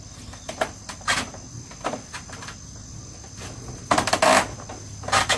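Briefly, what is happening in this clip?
Insects chirring steadily, with irregular short knocks and rustles.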